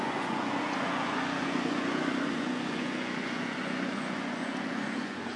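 A motor vehicle's engine running with a steady low hum under a steady outdoor hiss, the hum fading away near the end.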